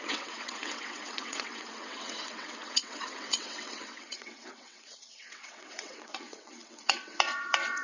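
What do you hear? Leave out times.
Julienned carrots sizzling as they hit hot oil in a large pot, with clicks of a metal skimmer stirring and scraping.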